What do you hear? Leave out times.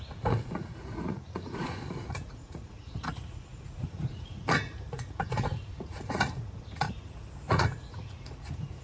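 A metal grill bowl is handled and twisted on a camp grill's burner base to lock it in place: scraping, rattling and small knocks.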